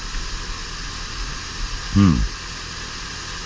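Outdoor air-conditioner condensing unit running with a steady low hum and hiss. About two seconds in comes one short voice-like sound that falls in pitch.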